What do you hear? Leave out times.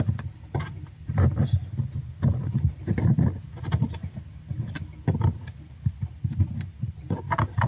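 Irregular small clicks and taps of handling a small pump's parts: the metal rotor being set into the pump housing and small replacement vanes being slotted into it, with parts touching down on a cutting mat.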